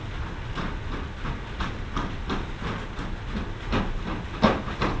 workum, het zool: in front of marina building - the city, the country & me: marina building, under tin roof
rain hitting a tin roof, approaching thunderstorm, kids running over berth
the city, the country & me: august 1, 2012
99 facets of rain
Workum, The Netherlands, 1 August 2012, ~21:00